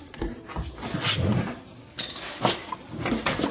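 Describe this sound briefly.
Irregular metal clanks, knocks and scrapes of a pry bar levering a CV axle's inner joint out of the transmission case.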